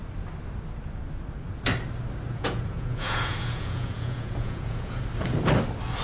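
A person dropping backward onto a bed, landing with one dull thump near the end. It is the loudest sound, heard over a low steady hum, with a sharp click a couple of seconds earlier.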